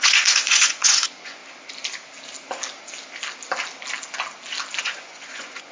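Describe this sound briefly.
Wooden spatula stirring and mashing cubed boiled potatoes with mayonnaise in a glass bowl.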